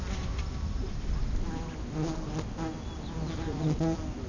Fly buzzing my head at a lake
A fly buzzing around my head while I was trying to enjoy the views of Long Lake in the Uintas.
Recorded on: Tascam DR-05X
Date: July 16, 2022
Location: Long Lake, Uintas, Utah, USA